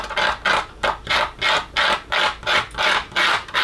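Craft knife blade scratching short horizontal strokes into dry watercolour paper, about three or four quick scrapes a second. It is cutting into the paper's surface to lift out white highlights as sparkle on painted water.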